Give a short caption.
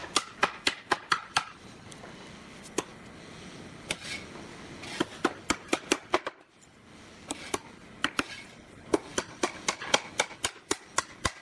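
Hammering at wood.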